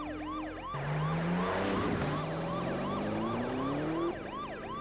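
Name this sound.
police siren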